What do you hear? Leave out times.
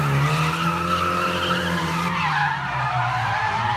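A car drifting: the engine revs up and down again and again, and the tyres squeal continuously as they slide.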